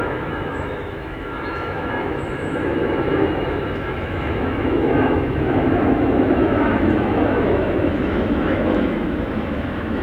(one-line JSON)
{"title": "Campolide, Portugal - Pedreira da Serafina", "date": "2014-11-05 17:31:00", "description": "Recorded at an old quarry. Serafina.Lisbon.", "latitude": "38.73", "longitude": "-9.18", "altitude": "125", "timezone": "Europe/Lisbon"}